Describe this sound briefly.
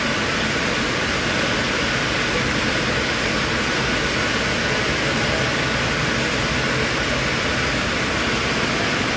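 Steady rushing background noise at an even level, with no distinct knocks, clicks or rhythm.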